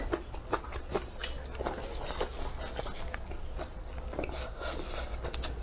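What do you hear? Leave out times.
Close-miked eating sounds: a person biting and chewing fried green chili peppers and rice, with many small irregular crunches and mouth clicks.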